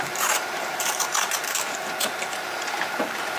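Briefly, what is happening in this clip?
Handling sounds of a small plastic smart-home hub being strapped onto a perforated metal panel with Velcro straps.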